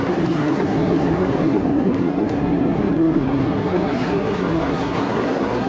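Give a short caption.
Racing engines running hard as race vehicles lap the track. Several engine notes rise and fall as the vehicles pass.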